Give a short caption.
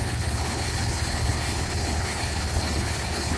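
Diesel engine driving a band sawmill, running steadily with a low drone.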